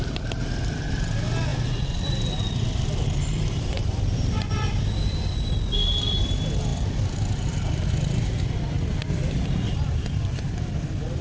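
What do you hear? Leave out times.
Roadside traffic noise: a steady low rumble of passing vehicles.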